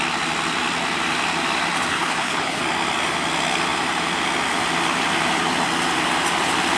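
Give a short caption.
John Deere 6620 and New Holland TM120 tractors ploughing, their six-cylinder diesel engines running steadily under load and growing louder as they come closer.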